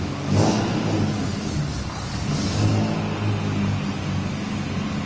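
Fiat 8V's two-litre V8 engine running as the car moves slowly forward, with short throttle swells about half a second in and again around two and a half seconds in.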